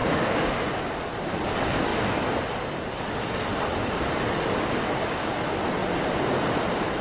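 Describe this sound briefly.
Mediterranean surf.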